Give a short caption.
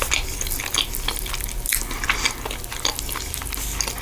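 Close-miked chewing and wet mouth sounds of someone eating soft chocolate cake with whipped cream and caramel sauce, with short sharp clicks scattered irregularly throughout.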